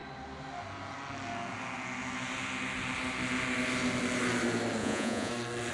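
Four single-cylinder 38cc petrol engines of a giant 1/6 scale model Avro Lancaster, driving two-blade propellers on a low flypast. They grow louder as the plane approaches, are loudest about four seconds in, and their pitch falls as it passes.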